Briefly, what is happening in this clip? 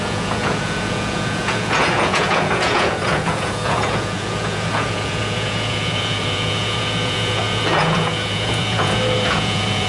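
John Deere 200C LC excavator's diesel engine running steadily under load, with a steady hum and higher whining tones as the boom and bucket work. Several clanks and scrapes of the bucket in dirt and rock.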